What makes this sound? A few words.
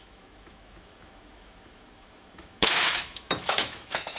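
air rifle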